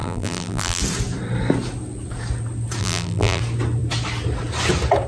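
Plastic engine covers on a C7 Corvette V8 being handled and worked loose, giving a few faint light knocks and rustles over a steady low hum.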